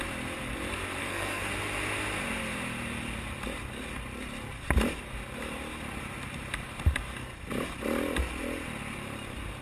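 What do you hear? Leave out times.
KTM 450 XC-W's single-cylinder four-stroke engine running under load on a dirt trail, its revs rising and falling as the throttle is worked. Several sharp knocks and clatter from the bike hitting bumps cut in.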